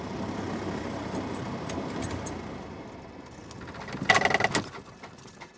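Cessna 172 piston engine idling and then shut down: it runs steadily, dies away about three seconds in, and gives one short loud burst just after four seconds as the propeller runs down to a stop.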